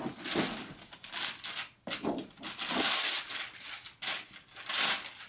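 Wrapping paper rustling and tearing in repeated bursts as it is pulled off a boxed toy, loudest in a long tear about two and a half seconds in.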